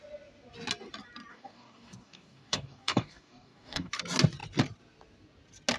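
Stacked serving trays clacking against one another as they are flipped through by hand: a string of sharp knocks, bunched most thickly around four to five seconds in.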